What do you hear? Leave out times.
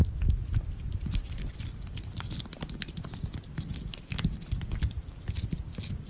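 Orange-and-white kitten licking and chewing a CIAO Churu paste treat straight from the squeeze tube, gnawing at the plastic now and then. It makes a run of many small wet clicks and smacks close to the microphone, over a low rumble.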